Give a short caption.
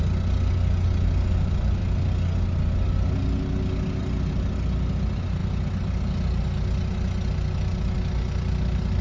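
Excavator's diesel engine running steadily while it digs a ditch.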